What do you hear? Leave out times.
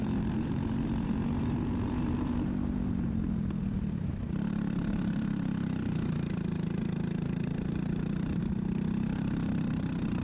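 Briggs & Stratton LO206 single-cylinder four-stroke kart engine at speed, heard close up from the kart.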